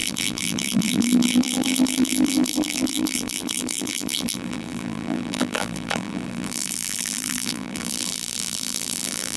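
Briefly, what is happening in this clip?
Hand file scraping across the steel jaws of a small hand vise.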